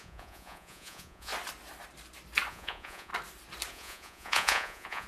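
Glossy magazine pages being turned by hand: several brief papery rustles and crinkles.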